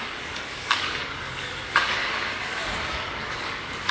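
Ice hockey play in an arena: a steady hum of rink ambience with sharp clacks of sticks on the puck and ice, one about half a second in, another about one and a half seconds in, and a quick cluster near the end.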